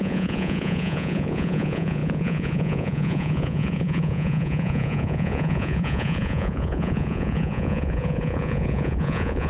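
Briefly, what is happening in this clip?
Car engine running steadily at highway speed, heard from inside the cabin along with road noise.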